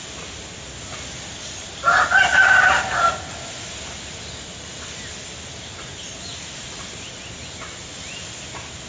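A rooster crowing once, a single call of a little over a second about one and a half seconds in, over a faint background.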